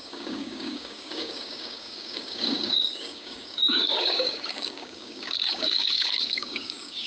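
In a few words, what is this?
water splashing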